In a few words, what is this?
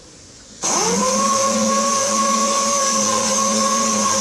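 orbital sander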